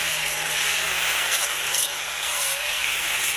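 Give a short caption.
Electric angle grinder running steadily, its spinning disc rubbing and sanding over carved pine wood. The motor's hum holds nearly level under a continuous abrasive hiss.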